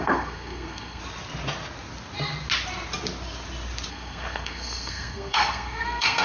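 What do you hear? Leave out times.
Tin cans clinking and knocking as they are handled and set on a wooden tabletop: a few single knocks.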